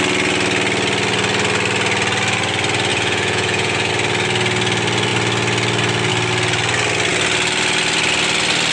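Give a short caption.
Wooden fishing boat's engine running steadily and loudly, heard from on board.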